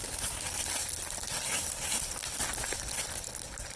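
Plastic dog-waste bag crinkling and rustling as it is pulled out and opened by hand, an irregular crackle that fades near the end.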